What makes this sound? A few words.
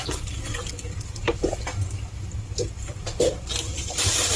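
tweezers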